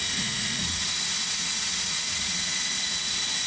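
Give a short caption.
Corded electric drill clamped in a vise, spinning a sanding disc with a steady whine while a small wooden piece is pressed against it and sanded.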